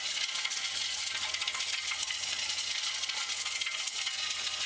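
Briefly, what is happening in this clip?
Railway track vacuum-cleaning machine running: a steady engine hum under a continuous rushing suction noise, with a dense patter of small hard clicks.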